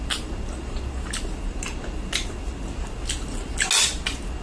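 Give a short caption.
Close-up eating sounds: a metal fork clicking and scraping on a plate while spaghetti is twirled, with soft chewing between.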